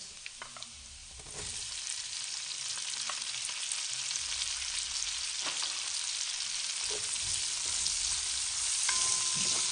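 Chopped onions and scallions going into hot oil: the sizzle jumps up about one and a half seconds in and grows steadily louder. Near the end a wooden spoon starts stirring them in the pot.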